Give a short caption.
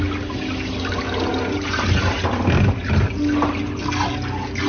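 Kitchen faucet pull-down sprayer spraying water into a stainless steel sink, splashing over a baby in a bath seat.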